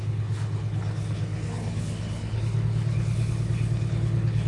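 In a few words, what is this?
car engine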